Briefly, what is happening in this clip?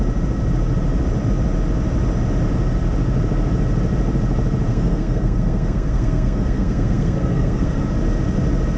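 Helicopter in flight: the steady, unchanging noise of rotor and engine in the cabin, with a thin steady whine above it.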